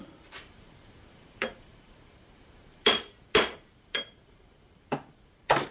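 Small hammer tapping a machined aluminium bearing block down over a ball bearing to seat the press fit: about nine sharp metallic taps at irregular spacing, the hardest ones a little past the middle and near the end, some with a brief ring.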